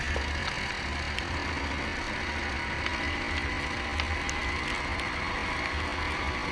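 Yamaha Grizzly 700 ATV's single-cylinder engine running at a steady riding pace, with tyre noise on gravel and scattered sharp ticks and clicks.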